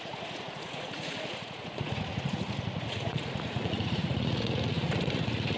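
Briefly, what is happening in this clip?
Small boat engine running steadily over rushing river water.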